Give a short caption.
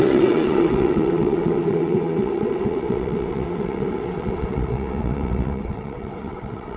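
SNCB double-deck passenger train pulling out and running away along the track, its rumble and steady whine fading as it recedes.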